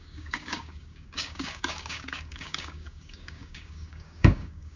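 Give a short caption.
Off-screen rustling and crinkling handling sounds in short clusters.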